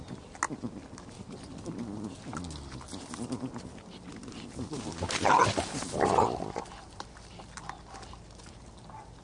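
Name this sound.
javelina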